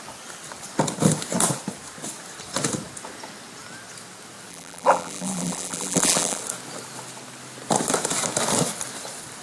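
Intermittent rustling and crunching in dry fallen leaves, coming in several short spells, with one sharp click about two-thirds of the way through.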